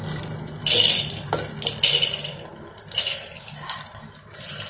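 Soaked chana dal being tipped and scraped by hand from a bowl into an aluminium pressure cooker: wet lentils pattering into the pot in a few short bursts, with a light knock of the bowl against the cooker.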